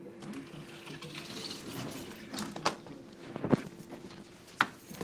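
Rustling and a few sharp knocks from a phone being handled close up, over a faint steady hum that stops about three and a half seconds in.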